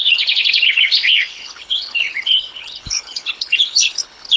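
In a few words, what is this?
birds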